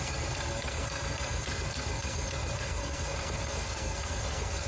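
1985 Chevrolet C10's carbureted engine idling on fuel poured straight into the carburetor, with an even run of ticks about five a second. It grows briefly louder and hissier near the end.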